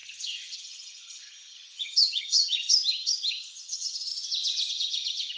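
A songbird singing: quick chirps that fall in pitch, faint at first, louder from about one and a half seconds in, and running into a fast trill near the end.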